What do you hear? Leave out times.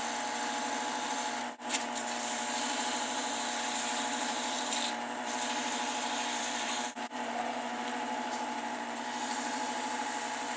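Wood lathe running with a steady motor hum while sandpaper is held against a small spinning wooden knob, giving a hiss that comes and goes in stretches. The sound drops out briefly several times.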